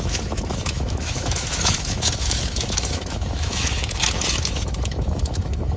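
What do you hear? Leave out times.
Paper food wrappers and a paper takeout bag crinkling and rustling in the hands in irregular little crackles, over a steady low rumble.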